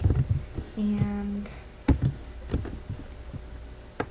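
Scattered clicks of a computer keyboard and mouse as a short word is typed, with a brief hummed 'mmm' about a second in and a low steady hum underneath.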